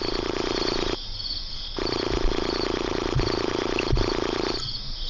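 Night-time crickets chirping in a steady, evenly repeating pattern, under a low buzzing hum that drops out briefly and stops about four and a half seconds in. Two soft low thuds come near the end.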